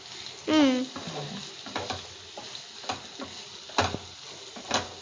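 Wooden spatula stirring drumstick and brinjal fry in a nonstick pan over a light sizzle of frying, with several sharp scrapes and knocks of the spatula against the pan.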